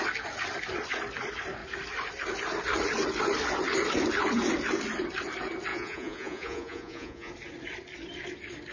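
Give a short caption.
Cow being milked by hand.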